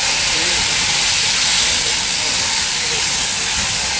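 Electric sheep-shearing handpieces running continuously while cutting through fleece: a steady high-pitched whirring noise.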